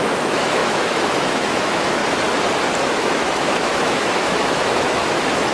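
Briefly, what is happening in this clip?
Fast, shallow river riffles rushing over rocks: a loud, steady, even rush of water with no breaks.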